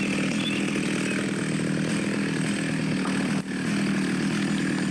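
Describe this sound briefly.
Two-stroke chainsaw cutting into a tree trunk, its engine revving up and down under load.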